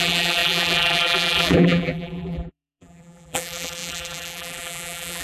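Diwali rocket firework strapped to a small boat, hissing loudly as it burns on the water, then going off with a sharp bang about one and a half seconds in. After a short gap, a second, quieter hiss ends in another bang near the end.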